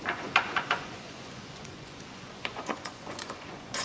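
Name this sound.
ratchet wrench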